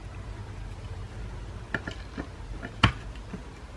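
Light plastic taps and clicks as a removable punch head is set into its slot on a We R Memory Keepers Planner Punch Board: a few faint taps about two seconds in, then one sharper click about three seconds in.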